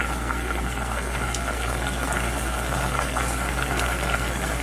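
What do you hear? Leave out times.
Butter, white wine and fish juices boiling in a stainless steel saucepan, reducing toward a syrupy sauce.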